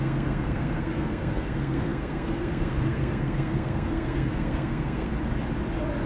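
Polychromos coloured pencil scratching on kraft card in short flicking strokes, about two a second, laying in hair-like strands, over a steady low hum.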